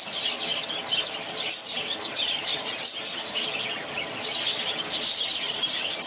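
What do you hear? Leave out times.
A flock of budgerigars chattering and warbling all at once: a dense, unbroken stream of high chirps and squeaks.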